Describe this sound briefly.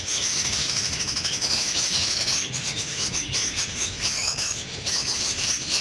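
Budgerigars chattering, a dense and continuous high twittering.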